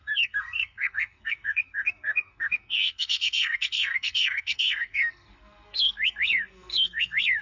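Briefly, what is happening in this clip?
A Chinese hwamei sings: a fast run of short notes that grows louder, a short pause.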